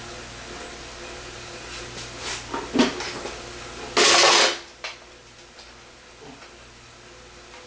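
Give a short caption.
Handling noise from an electric scooter's handlebar stem as a tight wiring connector is worked through it.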